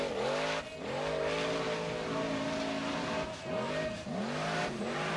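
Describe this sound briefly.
Formula Offroad buggy's engine revving hard on a steep dirt climb, the revs rising and dropping again and again as the spinning tyres dig and catch.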